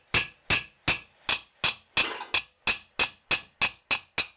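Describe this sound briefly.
Hammer blows on a heated cast-iron Triumph T120 cylinder barrel, striking to drive out a stuck part. A few scattered knocks come first.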